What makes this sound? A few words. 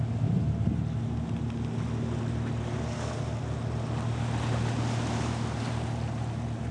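boat engine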